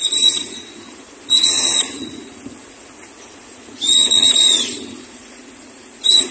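A hand whistle blown in four blasts: a short one, a longer one, a long one of about a second, and a very short one near the end. These are high, steady whistle tones.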